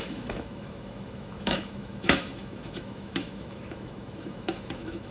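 Cooking pot and plate being handled and knocked: two sharp knocks about two seconds in, the second the loudest, then a few softer taps, over a steady low hum.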